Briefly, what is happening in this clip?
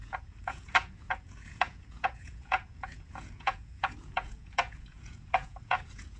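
Water buffalo feeding on water plants.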